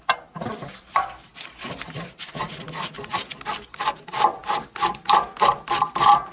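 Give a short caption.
Scraping, rubbing and clicking of a screwdriver and gloved hands working on a rusty cast iron Dutch oven lid.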